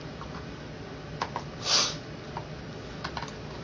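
A metal fork clicking lightly against a plastic food container and the pickle and beet slices in it, a handful of scattered taps, with one short hiss about two seconds in.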